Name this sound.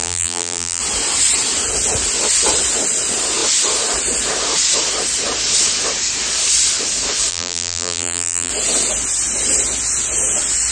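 spray gun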